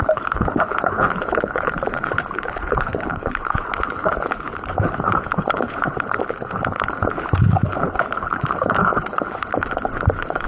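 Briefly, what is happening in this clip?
Underwater ambience on a coral reef as picked up by an action camera underwater: a steady muffled hiss with constant fine clicking.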